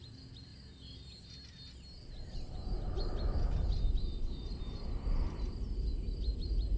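Small birds chirping in many quick short calls over a steady high-pitched insect-like trill. From about two and a half seconds in, a low rushing noise swells and fades in gusts.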